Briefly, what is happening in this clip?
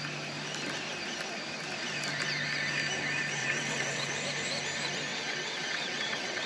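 Dense chorus of high, wavering chirps and trills from animals calling around a marshy pond.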